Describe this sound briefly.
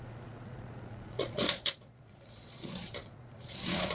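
Suit fabric rustling and sliding as it is shifted by hand on an industrial sewing machine's bed.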